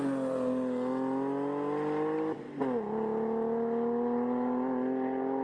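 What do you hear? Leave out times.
BMW E30 race car's engine at full throttle.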